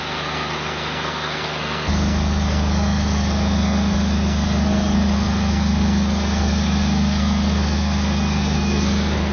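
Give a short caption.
Wood-Mizer LT40 Wide hydraulic band sawmill running with its band blade sawing through a dense, long-seasoned red oak log.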